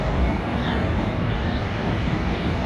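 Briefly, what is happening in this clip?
Airbus A319-114 jet airliner's CFM56 turbofan engines at takeoff thrust as it climbs out just after liftoff, a steady low-heavy engine noise.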